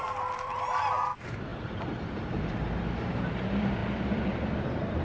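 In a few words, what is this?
street traffic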